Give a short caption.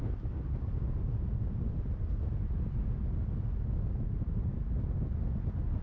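Wind buffeting the microphone of a camera mounted on the roof of a moving car, a steady low rumble mixed with the car's road noise.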